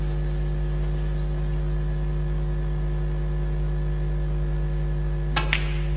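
Steady electrical mains hum. About five and a half seconds in comes a sharp click of snooker balls, and a second click follows about a second later, as a shot in the break is played.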